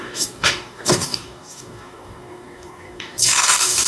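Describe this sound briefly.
A few sharp metallic clicks and knocks of tools on a rusted bolt.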